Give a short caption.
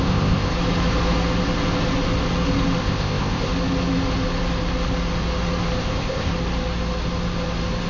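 The Turbo Commander 690B's twin Garrett Dash-10 turboprop engines running during the landing rollout: a loud, steady drone with a held tone that does not change through the roll.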